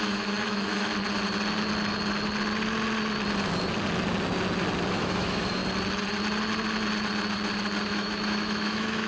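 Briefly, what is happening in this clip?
Electric motor and propeller of an RC FPV model aircraft, heard close from its onboard camera.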